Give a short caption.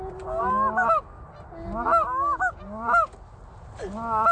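Canada geese honking and clucking: a string of short, overlapping calls.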